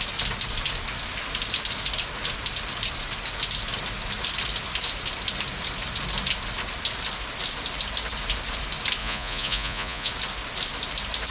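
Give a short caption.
Heavy thunderstorm rain falling steadily: a dense, even hiss of rain with many individual drops ticking close by.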